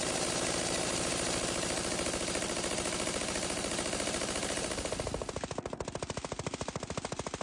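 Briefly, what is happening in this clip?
M249 SAW belt-fed light machine gun firing 5.56 mm rounds on full automatic in long, sustained bursts.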